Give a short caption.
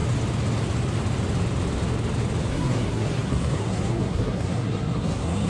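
Go-kart engine running steadily at speed, heard onboard, mixed with wind noise on the camera microphone.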